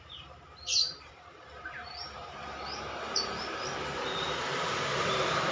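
Caged Javan myna giving short chirps and whistles, with a loud sharp call about half a second in and another about three seconds in. In the second half a rushing noise swells steadily behind it.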